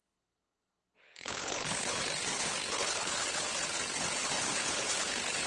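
Milwaukee 2717 SDS Max cordless rotary hammer starting abruptly about a second in and hammering steadily at full trigger, its cut-off bit pounding a steel wedge and load-cell fixture at about 3,000 blows a minute.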